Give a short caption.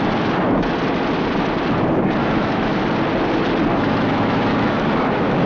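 Propeller-driven fighter planes' piston engines, a steady, dense drone with no breaks, heard on an old, noisy film soundtrack.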